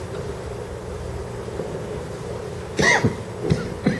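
A person coughing twice in quick succession, about three seconds in, over low steady room noise.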